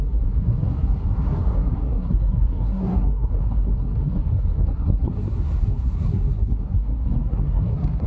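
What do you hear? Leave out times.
Wind buffeting the microphone of a handlebar-mounted camera on a road bike riding at speed, a steady low rumble.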